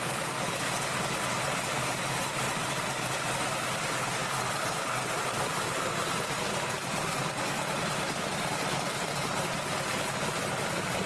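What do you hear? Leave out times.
Ford 363 cubic-inch stroker small-block V8 with a roller cam, running on a test stand after its fresh build.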